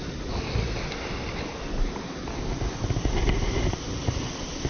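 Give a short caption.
Wind buffeting a body-worn camera's microphone over a steady rush of water.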